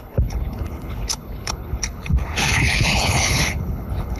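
Close-miked mouth sounds of eating cooked squid: scattered wet clicks and smacks of chewing and lips, and a loud sucking hiss lasting about a second past the middle.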